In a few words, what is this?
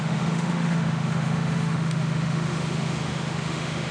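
engine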